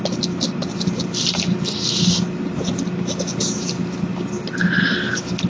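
Pen writing on paper: faint scratching strokes with small scattered clicks, over a faint steady low hum.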